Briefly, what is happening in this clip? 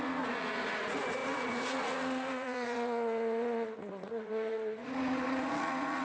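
Peugeot 208 R2 rally car's 1.6-litre four-cylinder engine running hard at high revs through hairpin corners, its pitch stepping down and back up several times with gear changes and lifts off the throttle.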